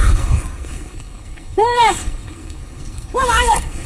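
A small cat meowing faintly twice: one short arched cry about two seconds in, and a second, two-humped cry near the end.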